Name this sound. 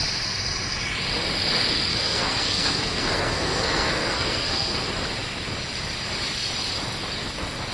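RC airplane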